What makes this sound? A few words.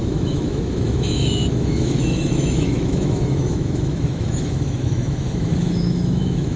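motorcycle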